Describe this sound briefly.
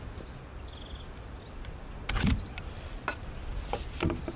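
Hatchet chopping into a hardwood log.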